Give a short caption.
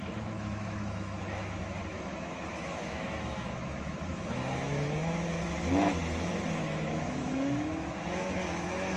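Small four-wheel-drive Suzuki Jimny engines working on a steep dirt climb. The revs rise and fall as the drivers throttle up.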